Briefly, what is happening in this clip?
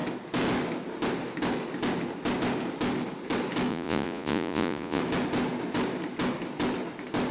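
Aerial fireworks bursting in a dense, loud barrage of rapid bangs. A few lighter pops open it.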